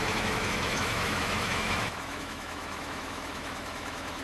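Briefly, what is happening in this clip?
Crane-manipulator truck's engine running.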